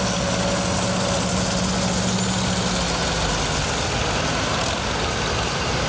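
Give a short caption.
Vintage farm tractors driving slowly past one after another, engines running steadily at low speed.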